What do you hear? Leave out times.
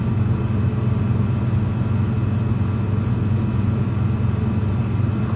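Steady low machine hum with a few faint, thin steady tones above it, unchanging throughout.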